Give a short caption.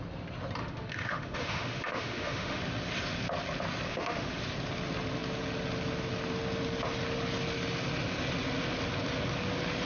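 Wooden spatula and kitchen scissors clicking and scraping against a nonstick wok as tofu and chicken breast fry with a light sizzle.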